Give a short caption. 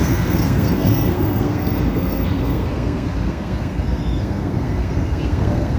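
Outdoor park ambience dominated by an uneven low rumble, with no distinct events.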